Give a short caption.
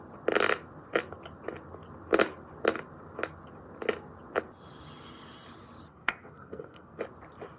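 Pieces of edible chalk being bitten and chewed: a run of sharp, dry crunches at irregular intervals, with a few quieter stretches between bites.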